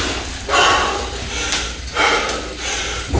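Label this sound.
air bike fan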